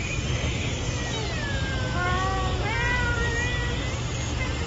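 Domestic cats meowing. A long, falling meow starts about a second in, and further meows overlap it and follow a couple of seconds in. A low, steady rumble runs underneath.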